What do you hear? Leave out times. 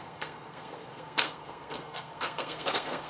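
A plastic blister-card toy package being handled, giving irregular light clicks and crinkles.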